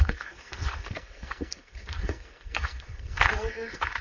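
Irregular footsteps on a stone and earth path, with low rumbling on the microphone and a brief voice near the end.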